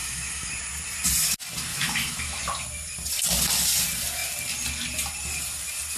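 Peeled cassava pieces dropped by hand into a metal bowl of water, splashing a few times, the loudest about three and a half seconds in.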